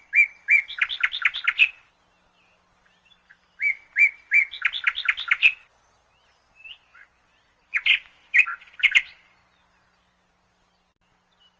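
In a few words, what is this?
bird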